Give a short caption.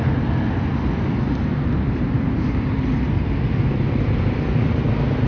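Road traffic: a steady low rumble of passing vehicles.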